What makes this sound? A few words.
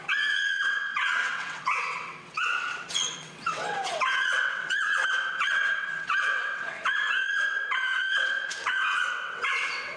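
dog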